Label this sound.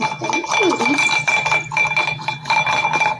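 glass stirring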